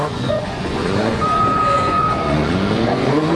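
Honda CB250R single-cylinder engine revving up as the bike accelerates, rising in pitch twice, near the start and again toward the end. A steady tone about a second long sounds in the middle.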